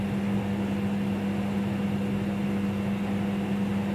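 Steady low hum with an even hiss: background room tone.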